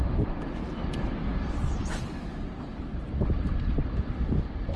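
Wind blowing across the microphone: a low rumble that rises and falls in gusts.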